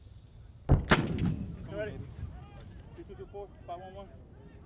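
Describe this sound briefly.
An M119 105 mm towed howitzer firing.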